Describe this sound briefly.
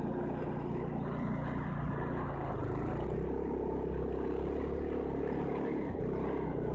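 Old lawn tractor's small engine running steadily under way.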